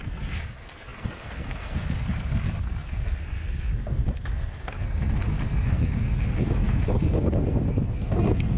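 Wind buffeting the camera's microphone as a mountain bike rides down a dirt trail, with tyres on dirt and the bike rattling over bumps and rocks. The wind rumble grows louder about halfway through as the bike speeds up.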